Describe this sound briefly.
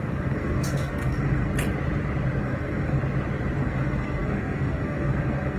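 A steady low mechanical hum.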